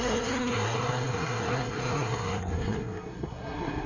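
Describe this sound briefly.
600cc micro sprint car's motorcycle-derived engine at racing speed, heard from on board.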